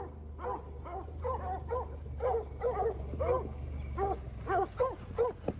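Several hunting hounds in the back of a side-by-side UTV barking over and over, about two to three calls a second, with the UTV's engine running underneath as a steady low hum.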